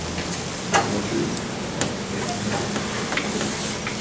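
Sparse, irregular light clicks and ticks over a faint low steady hum. The sharpest click comes about a second in, with another a second later.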